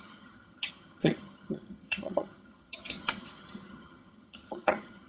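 Light metal clicks and clinks of a stainless steel pump body and its fittings being handled and turned over on a wooden tabletop, with a quick run of sharper clicks about two and a half seconds in.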